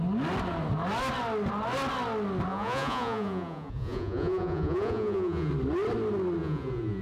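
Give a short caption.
Supercar engines revving again and again in an underground car park, their pitch rising and falling.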